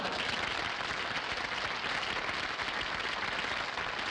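Studio audience applauding: a steady, dense clapping that holds at an even level.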